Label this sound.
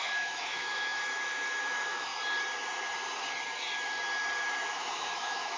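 hair dryer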